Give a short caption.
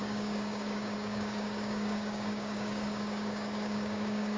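Vacuum cleaner running steadily and noisily: a constant low hum under a rushing hiss of air through the hose that is powering a Lego model steam engine.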